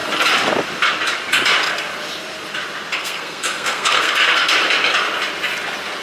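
Steel crunching and scraping in irregular bursts, with sharp clicks, as an excavator's demolition shear cuts up the steel lattice jib of a dockside crane.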